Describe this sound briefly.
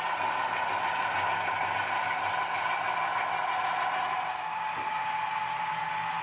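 HO-scale model train running past: a diesel locomotive's LokSound decoder plays a steady engine sound through the model's small speaker, over the rolling clatter of the hopper cars' wheels on the track.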